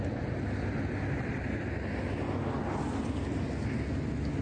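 Steady engine rumble and road traffic noise, a constant low hum with no breaks.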